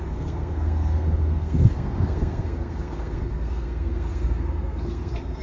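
A steady low machine hum, with a brief thump about two seconds in.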